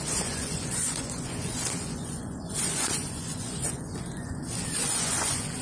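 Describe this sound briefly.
Clear plastic bag crinkling and rustling in irregular bursts as a cat paws, bites and tugs at it.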